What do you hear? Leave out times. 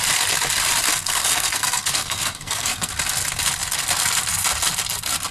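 Water poured into an enamel bowl, with scattered knocks and clatter from handling things on a wooden table.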